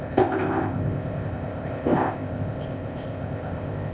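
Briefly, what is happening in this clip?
A few scattered knocks.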